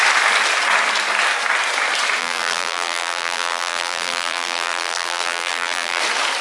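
Sustained applause from a theatre audience and the cast on stage, many hands clapping in a dense, steady patter.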